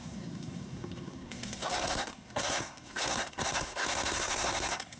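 Airsoft rifle firing rapid full-auto bursts: several short bursts starting about two seconds in, with one longer burst of nearly a second near the end.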